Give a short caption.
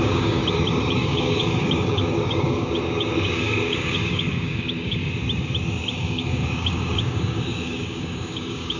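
Steady aircraft engine noise at the airfield.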